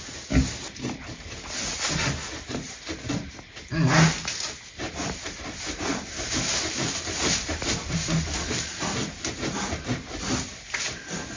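Mini pigs grunting in short, irregular bursts, loudest about three and a half seconds in.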